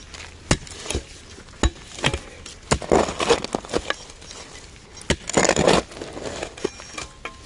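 Hand digging in stony, root-filled soil: a digging tool strikes sharply several times, with scraping and crumbling of earth between the strikes. Near the end a metal detector starts beeping in rapid, even pulses.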